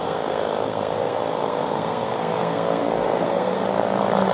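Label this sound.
hum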